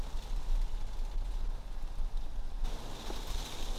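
Wind buffeting the camera microphone: a loud, unsteady low rumble, its texture changing abruptly about three seconds in.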